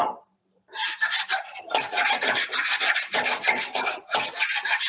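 Hand file rasping back and forth inside the cut end of an oar handle in quick strokes, about four or five a second, after one stroke and a short pause. It is cleaning out the last of the old end plug and adhesive residue so a new end plug can be bonded in.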